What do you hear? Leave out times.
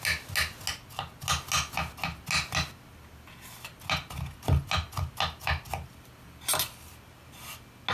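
Kitchen knife chopping a crumbly bubble bar into small pieces on a marble board, each stroke a sharp click of the blade through the bar onto the stone.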